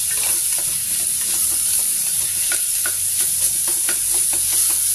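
Wooden spatula stirring chopped onions and tomatoes in hot oil in an aluminium pressure cooker: quick repeated scrapes against the pan, about two or three a second, over a steady sizzle as the vegetables sauté.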